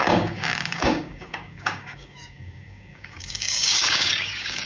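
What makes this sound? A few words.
clicks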